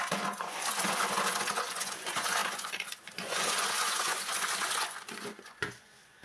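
Broken ice cubes poured into the gap between a stainless steel ice-cream can and its outer bucket, clattering and clinking against the metal in two spells. The pouring stops about five seconds in. The ice is being packed around the can to freeze the ice cream.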